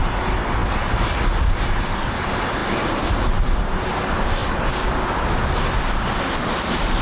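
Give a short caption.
Boeing 777F freighter's GE90 turbofan engines on final approach and landing: a loud, steady jet roar.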